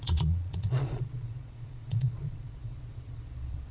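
A few computer mouse button clicks, some in quick pairs, in the first two and a half seconds, over a faint steady low hum.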